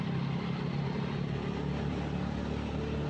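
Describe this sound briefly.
Motorcycle engine running steadily under the rider, with road noise, its pitch shifting slowly with speed.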